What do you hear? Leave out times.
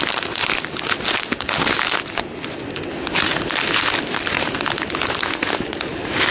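Crinkly plastic and nylon gear being handled and packed.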